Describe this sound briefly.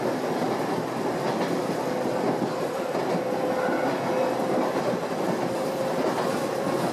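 Yoro Railway electric train running along the track, heard from inside the rear cab: a steady rumble of wheels on rail, with the clack of rail joints passing under the wheels.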